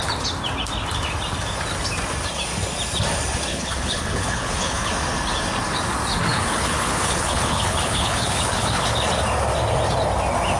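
Horse's hoofbeats on soft sand arena footing as it is ridden around, faint at first and louder near the end as it comes closer, with small high ticks and chirps over them.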